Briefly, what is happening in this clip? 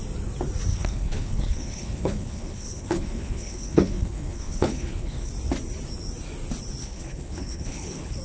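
Insects chirping in a steady, high, pulsing chorus.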